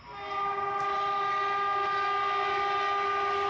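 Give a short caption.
Gatimaan Express's WAP-5 electric locomotive sounding its multi-tone air horn on a high-speed approach at about 160 km/h.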